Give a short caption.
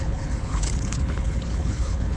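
Spinning fishing reel being cranked, with scattered short clicks over a steady low rumble. The angler calls the reel garbage, with its anti-reverse shot.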